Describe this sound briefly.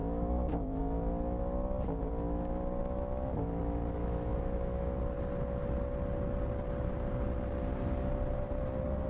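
Yamaha R1's crossplane inline-four pulling away hard.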